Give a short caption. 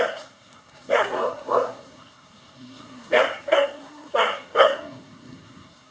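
Dog barking repeatedly.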